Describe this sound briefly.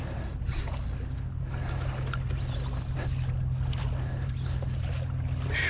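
Water rushing and lapping along a kayak's hull as a hooked jack crevalle tows the kayak against the current, over a steady low hum.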